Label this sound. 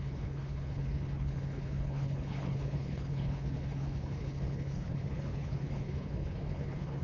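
ship engine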